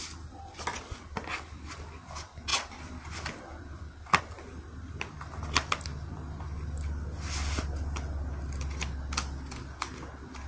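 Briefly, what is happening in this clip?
Fingernails tapping and scratching on a glossy book page: irregular soft clicks and short scratchy swishes.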